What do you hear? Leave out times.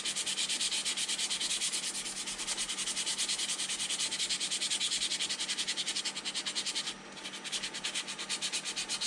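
Coarse sandpaper rubbed by hand over puttied seams on a plastic model kit's hull, in quick continuous strokes.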